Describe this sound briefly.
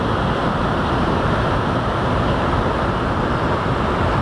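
Miyagase Dam's controlled release.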